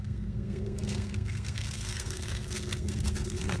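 Scattered soft rustles and small clicks of hands working bulbs into soil, over a steady low hum with a faint rumble.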